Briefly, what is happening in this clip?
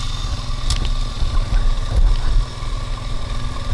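Engine of a 2x2 all-wheel-drive motorcycle running steadily, with scattered sharp knocks and clatter.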